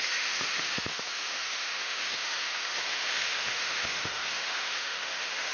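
Wet ground spice paste frying in hot mustard oil: a loud, steady sizzle with scattered crackles and pops, starting abruptly as the paste hits the oil.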